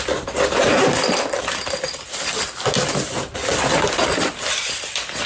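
Zipper of a small soft camera bag being pulled open in several short scratchy runs, mixed with the rustle of the bag's fabric being handled.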